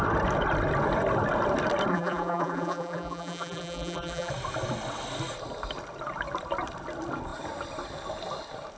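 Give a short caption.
Underwater recording: a steady muffled water noise.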